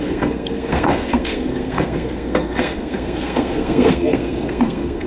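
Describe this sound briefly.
Chefman air fryer's plastic basket being handled and slid back into the fryer, giving a few hard plastic knocks and clicks.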